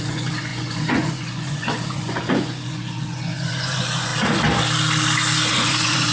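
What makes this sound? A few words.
water tap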